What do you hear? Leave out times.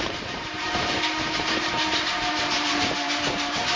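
Train whistle sounding a series of long blasts, several notes sounding together as a chord, over the rapid clatter and rush of the moving train.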